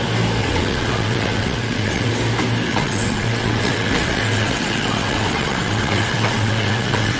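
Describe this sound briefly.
CrossCountry Voyager diesel-electric multiple unit moving slowly along the platform, its underfloor diesel engines giving a steady low hum.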